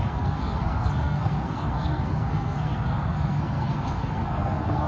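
Outdoor ambience: a steady low rumble with faint, scattered bird chirps.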